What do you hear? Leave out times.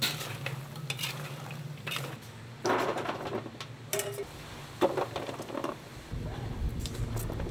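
Metal spatula scraping and knocking against a large cast-iron cauldron (gamasot) as boneless fried chicken pieces are tossed in sticky sweet-and-spicy sauce.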